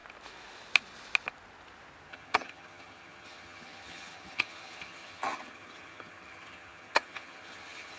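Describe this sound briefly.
Handheld camera handling noise inside a car cabin: a few scattered sharp clicks and light knocks over a faint steady hiss.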